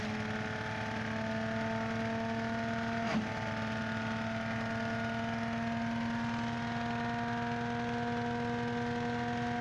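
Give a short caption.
Mahindra Yuvraj 215 mini tractor's single-cylinder diesel engine running at steady high speed, driving a rear-mounted shredder.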